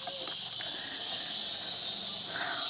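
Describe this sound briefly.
Steady chorus of insects singing in the dark.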